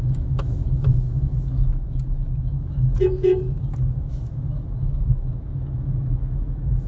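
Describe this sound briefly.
Steady low rumble of a car's engine and tyres heard from inside the cabin while driving slowly.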